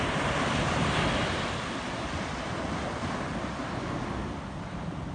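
Small ocean waves washing onto a sandy beach, with wind buffeting the microphone. The wash swells about a second in and then slowly eases off.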